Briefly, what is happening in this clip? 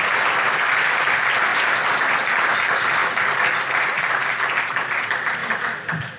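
Audience applauding.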